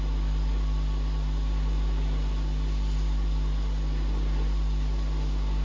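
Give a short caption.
Steady low hum with an even hiss behind it, unchanging throughout.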